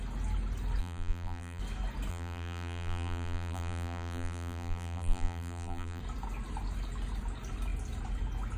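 Aquarium filter running: water steadily trickling and splashing back into the tank, over a constant low hum.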